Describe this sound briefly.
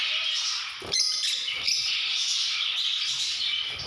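A flock of peach-faced lovebirds squawking and chattering continuously, shrill and dense.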